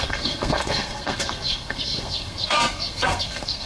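Footsteps on rough ground and the handling of a heavy tarpaulin cover, a string of irregular light knocks and scuffs, with a louder rustle of the tarp about three quarters of the way through.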